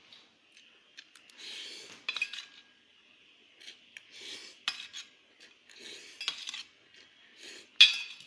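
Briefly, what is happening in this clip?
A metal fork and spoon scraping and clinking against a stainless steel plate while noodles are eaten, in a string of sharp, briefly ringing clinks at uneven intervals.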